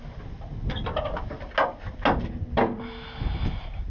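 The steel hood of a 1998 Jeep Wrangler TJ being unlatched and raised by hand: a few sharp clicks and knocks from the hood catch and panel, then a short scraping squeak as the hood goes up.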